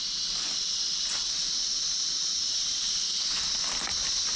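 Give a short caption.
A steady, high-pitched drone of forest insects, with scattered rustling and snapping of ferns and undergrowth as they are pulled and gathered by hand.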